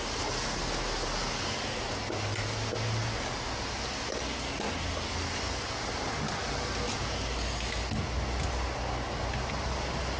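Scattered light clicks and taps from small repair tools working on a smartphone during disassembly, about a dozen over several seconds, over a steady low hum.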